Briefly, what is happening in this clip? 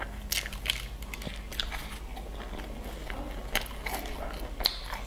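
Close-up eating of a crumb-topped cream puff: irregular crisp crackles and crunches as the crumbly crust is torn and bitten, with chewing. A steady low hum runs underneath.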